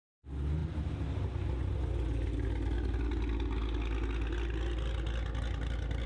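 Supercharged V8 of a Hennessey Exorcist Camaro ZL1 1LE with headers, cams and a full straight-pipe exhaust, running loud and steady with a deep rumble as the car rolls slowly in at low speed. The sound starts suddenly about half a second in.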